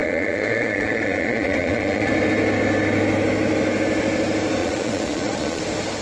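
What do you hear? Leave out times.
G-scale model diesel locomotives pulling a long train of hopper cars, with a steady running drone of motors and wheels on the rails.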